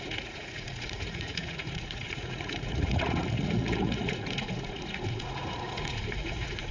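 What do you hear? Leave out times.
Scuba regulator breathing heard underwater.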